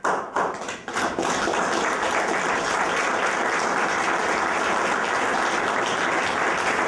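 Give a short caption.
Audience applauding.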